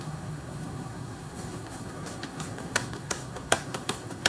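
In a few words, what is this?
screwdriver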